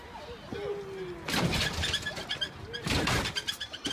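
Hydraulic lowrider hopping: the car's front end slams down on the pavement twice, heavy bangs about a second and a half apart, with crowd voices around it.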